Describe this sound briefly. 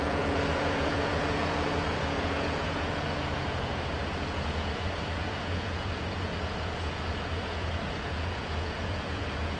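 Tractor engine running steadily while working a silage pit, its pitch shifting, a little fainter as it drives off along the stack and louder again as it comes back.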